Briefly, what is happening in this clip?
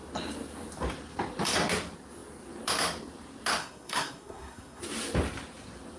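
A series of knocks and clicks as the door of an Indesit condenser tumble dryer is pushed shut and its control-panel buttons and dial are worked.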